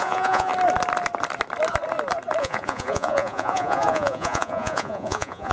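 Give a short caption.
Small crowd of spectators and players cheering and shouting for a goal, with clapping.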